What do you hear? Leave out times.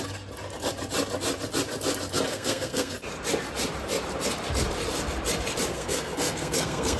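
A large ripe cucumber being grated finely on a stainless steel hand grater over a steel plate. The strokes come quickly and evenly.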